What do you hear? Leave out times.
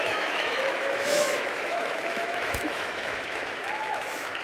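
Audience applauding.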